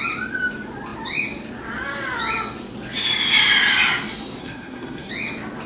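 Pet raccoon chirping and squealing in play: a run of short, high rising chirps and wavering squeals, with one louder warbling squeal about three seconds in.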